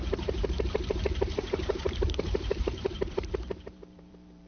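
Small inboard engine of a disappearing propeller boat (Dispro) putting along at about seven even beats a second, then cutting out about three and a half seconds in, leaving a faint steady electrical hum.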